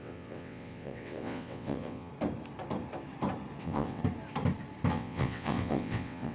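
Construction site work noise: irregular knocks and clanks, several a second, growing busier partway through.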